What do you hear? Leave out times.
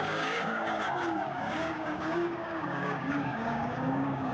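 A car engine with its revs rising and falling again and again, over a hiss like tyre squeal.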